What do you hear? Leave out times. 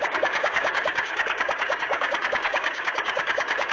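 Small engine of an early horseless carriage, a Ford Quadricycle, running with a rapid, even chugging.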